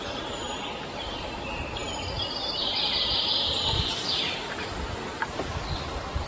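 Woodland ambience: faint bird calls over a steady hiss, with a brighter stretch of high birdsong in the middle and a single sharp click about five seconds in.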